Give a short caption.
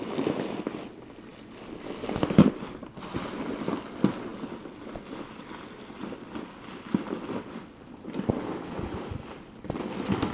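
Bubble wrap and foil packaging crinkling and rustling as it is pulled apart by hand, with scattered sharp crackles and clicks.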